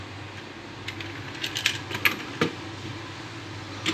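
Small clicks and taps of a die-cast metal Majorette toy police car being handled and set into a plastic display rack, with one sharper knock about two and a half seconds in, over a faint low hum.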